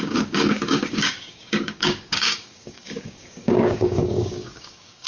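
Small metallic clicks and ticks of a Torx T15 screwdriver working a screw out of the motherboard in an HP mini PC's metal chassis. There is a louder knock with a short ring about three and a half seconds in, and a brief scrape near the end as the chassis is moved.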